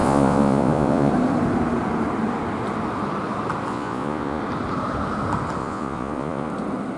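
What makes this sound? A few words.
traffic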